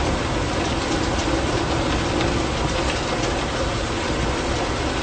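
A steady low rumbling noise with faint ticks through it, with a short, sharp, louder sound near the end.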